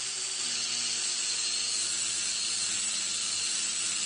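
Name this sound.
angle grinder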